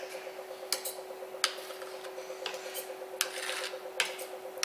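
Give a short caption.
Chocolate tempering machine running with a steady hum and a fast, regular pulse. A metal palette knife scrapes and clicks against a chocolate mould a few times over it as excess tempered chocolate is cleared off.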